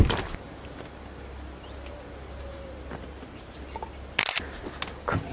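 A single heavy thud just after the start, then quiet outdoor background with faint bird chirps. Sharp clicks come about four seconds in and again near the end.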